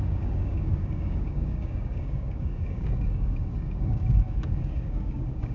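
Car driving, heard from inside the cabin: a steady low rumble of tyre and engine noise, with a few faint ticks and a brief swell of low rumble near the middle.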